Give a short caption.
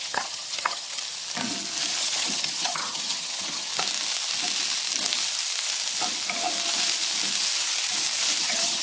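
Curry leaves, diced celery, ginger and red chilli sizzling in hot oil as they are stir-fried, with a wooden spatula scraping and tapping against the non-stick pan.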